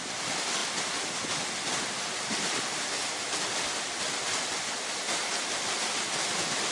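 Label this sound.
rain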